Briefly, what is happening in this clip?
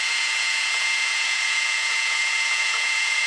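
CNC router spindle (1.7 kW, 18,000 rpm) whining steadily as its 8 mm cutter mills a circular cut through PVC sheet.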